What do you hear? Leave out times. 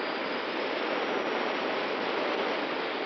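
Wind noise from the airflow over a camera mounted on the wing of an ASW 19 glider in flight.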